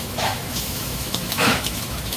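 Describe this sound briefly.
Freshwater eel fillets sizzling on a wire grill over glowing charcoal.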